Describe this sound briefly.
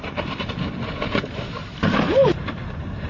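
Water rushing and slapping against a windsurf board planing through chop, with light wind on the microphone.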